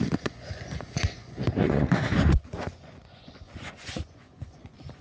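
Handling noise on a phone's built-in microphone: scattered sharp clicks and knocks, and a louder rubbing rumble about two seconds in that ends in a thump.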